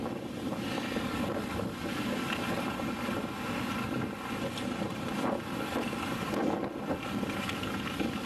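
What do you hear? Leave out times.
Wind rushing over the microphone mixed with skis hissing and scraping over groomed snow during a fast downhill run.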